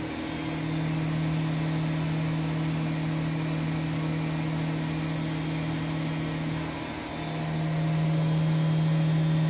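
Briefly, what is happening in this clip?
Haas VM3 vertical machining centre's spindle running at high speed, about 9,500 RPM, with a steady hum and a high hiss.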